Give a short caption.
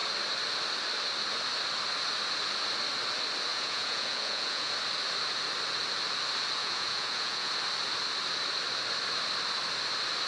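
MAX910 air-jet weaving looms running at high speed: a loud, steady mechanical din with a strong high hiss and no let-up.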